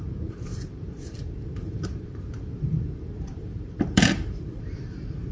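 Butter knife spreading butter on a slice of crusty ciabatta, with faint scrapes and clicks against the crust. A little past halfway comes one louder knock, the knife being set down on the wooden chopping board, over a low steady hum.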